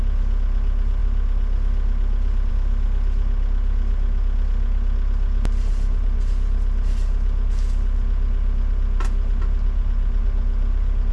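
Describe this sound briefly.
Volvo excavator's diesel engine idling steadily, heard from inside the operator's cab as a constant low hum.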